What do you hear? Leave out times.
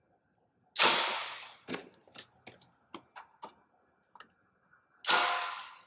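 Bolt cutters shearing through the galvanised steel side wires of a Cablofil wire cable tray.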